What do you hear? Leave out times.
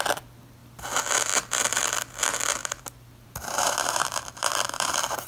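Flat metal tool scraping and cutting through packed coloured sand, a crunchy grating sound.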